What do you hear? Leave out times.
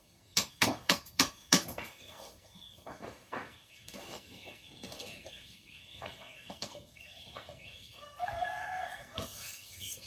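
A spatula scrapes and knocks against an iron kadai as semolina is stirred and roasted.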